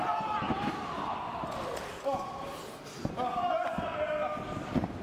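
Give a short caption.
Sharp slaps and thuds of wrestlers hitting the ring canvas and each other.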